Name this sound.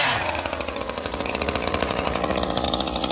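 power broom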